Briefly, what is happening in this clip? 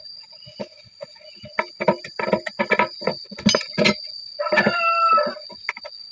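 Metal wrenches clinking, knocking and scraping on the bolts and nuts of a PVC hydraulic ram pump's flange as it is unbolted.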